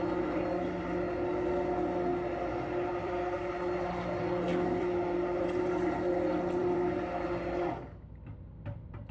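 Handheld stick blender motor running at a steady pitch while mixing lye solution and oils into soap batter, short of trace. It switches off about seven and a half seconds in, followed by a few light clicks.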